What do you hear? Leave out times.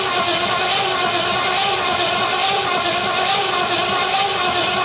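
Two short hissing sprays from an aerosol can of Easy Start starting fluid.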